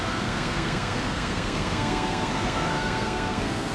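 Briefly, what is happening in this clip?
Steady rush of a waterfall's cascading white water, with faint thin tones rising and holding above it now and then.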